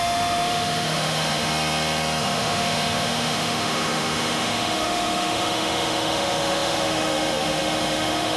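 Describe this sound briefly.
Engine of a borehole drilling rig running steadily.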